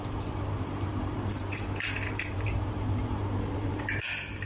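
Small clicks and rustles from a new chrome angle valve being picked up and handled, with a sharper click just past four seconds in, over a faint steady hum.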